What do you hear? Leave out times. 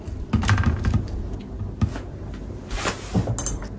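Slices of raw chicken breast being laid into a stainless steel tray: a handful of soft slaps and light taps at irregular intervals.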